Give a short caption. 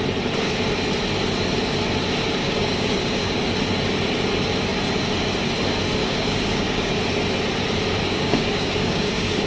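Steady hum and hiss of a self-cleaning multi-disc screw press running on its gear motors, with a steady low tone throughout.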